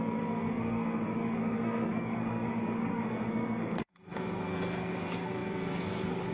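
Steady indoor machine hum with a few fixed tones in it, which cuts out for a moment about three and a half seconds in and then resumes, with a few faint clicks near the end.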